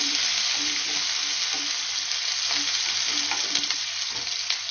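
Chopped onion, curry leaves and green chillies frying in hot oil in a non-stick kadai: a steady sizzle, with a wooden spatula stirring and scraping against the pan in short repeated strokes. The sizzle quietens a little near the end.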